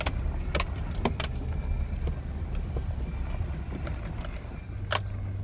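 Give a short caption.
Pickup truck driving slowly over a dirt track, heard from inside the cab: a low engine and tyre rumble with irregular clicks and rattles throughout.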